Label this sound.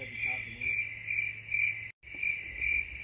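cricket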